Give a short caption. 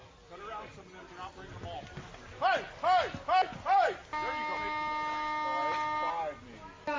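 Shouts and calls during a ranch-sorting run.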